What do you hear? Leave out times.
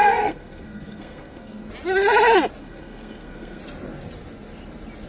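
Two goat bleats.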